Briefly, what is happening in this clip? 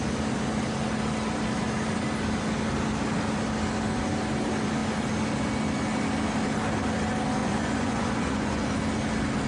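TCM horizontal hydraulic baler running: a steady machine hum with a low drone from its hydraulic power unit.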